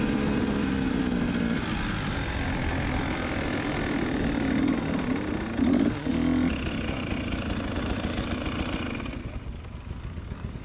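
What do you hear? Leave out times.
Dirt bike engine running under the rider on a motocross track, rising and falling with the throttle.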